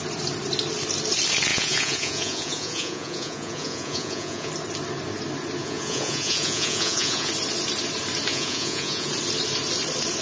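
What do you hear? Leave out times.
Whole peeled potatoes frying in hot oil in a steel kadai.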